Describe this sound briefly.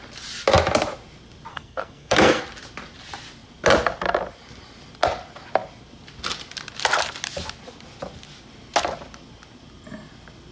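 Green plastic gold pans and kit items being handled: a series of irregular knocks, taps and rustles.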